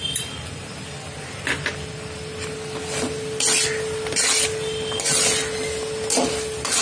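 Metal spatula scraping and stirring through sticky jaggery syrup and fried banana pieces in an aluminium wok, starting about three and a half seconds in as repeated strokes, under a faint steady hum.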